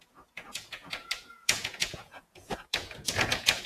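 Chalk writing on a blackboard: irregular taps and short scratchy strokes as a formula is written, with a brief thin squeak a little over a second in.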